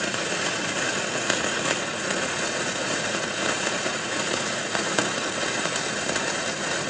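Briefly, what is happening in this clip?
Flux-core arc welding with a Hobart 140 wire-feed welder running .035-inch flux-core wire. The arc sizzles steadily without a break through one long bead.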